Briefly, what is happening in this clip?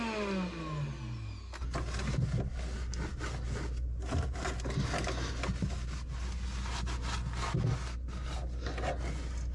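Shop vac running with a steady whine, its nozzle vacuuming up water in a sailboat's bilge around the speed transducer.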